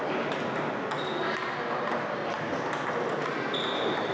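Table tennis balls clicking sharply off paddles and table tops, about twice a second, over a steady background noise.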